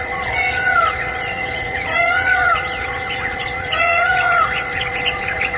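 Forest birds calling: one bird gives an arching, rise-and-fall call three times, among many short chirps. Steady high background tones run throughout.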